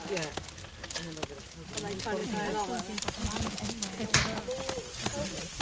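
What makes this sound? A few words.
balloon burner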